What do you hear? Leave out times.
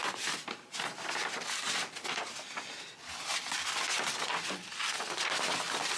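Sheet of tear-away embroidery stabilizer being pulled off its roll and handled flat on a wooden table.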